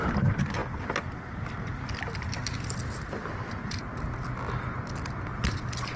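Scattered light clicks and rattles of fishing pliers against a lure's metal hooks as it is worked free of a bass in a landing net, over a steady low hum.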